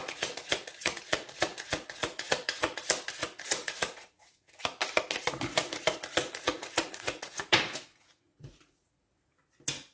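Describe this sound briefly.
A deck of Lenormand cards being shuffled by hand.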